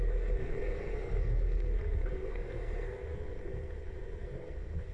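Muffled underwater sound picked up by a camera held below the ocean surface: a steady hum with a low rumble that swells and fades slowly, and a few faint ticks.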